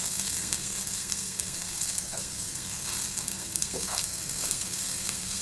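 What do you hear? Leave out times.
Idli cubes, sliced onion and capsicum frying in oil in a pan with a steady sizzle. A wooden spatula scrapes and taps now and then as they are stirred.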